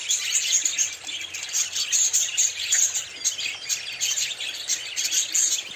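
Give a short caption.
Budgerigars chattering and warbling in a dense, continuous stream of short chirps.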